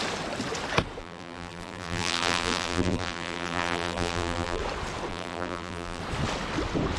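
Kayak paddle strokes splashing in moving river water, with water washing against the kayak's hull and wind buffeting the microphone. A sharp knock about a second in, and several louder splashes follow through the stroke sequence.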